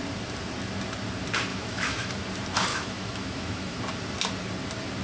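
Stiff clear plastic blister packaging crackling as it is bent and pried open by hand: a cluster of sharp crackles in the middle and two more near the end, over a steady background hum.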